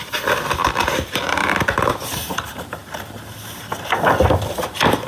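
Pages of a picture book being turned by hand: faint, soft paper rustling and handling noise, with a couple of light knocks near the end.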